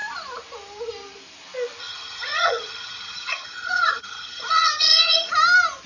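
A young girl crying and whimpering in short bursts, then two louder, drawn-out wails near the end, in a small tiled bathroom.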